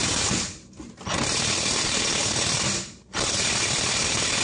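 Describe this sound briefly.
Chicago Electric 18V cordless impact wrench hammering on a wheel hub assembly bolt.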